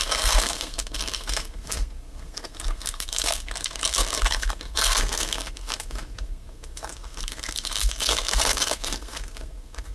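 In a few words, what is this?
card pack wrapper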